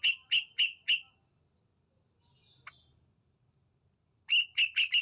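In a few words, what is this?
bulbul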